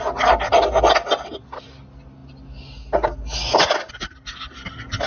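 Light knocks and handling noise close to the microphone, with short breathy puffs, as a toy horse is handled on a wooden floor.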